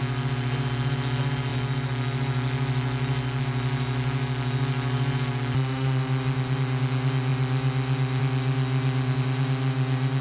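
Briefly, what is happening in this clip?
Steady hum of a hexacopter's electric motors and propellers, heard from the drone itself.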